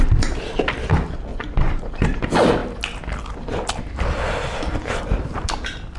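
Close-up eating sounds of two people eating curry and rice by hand: chewing, lip smacks and wet squishing of food between fingers, as scattered short clicks, with one louder short sound nearly two and a half seconds in.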